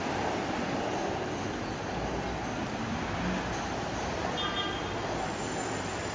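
Formation of Aermacchi MB-339 jets flying over, their engines making a steady, even jet noise.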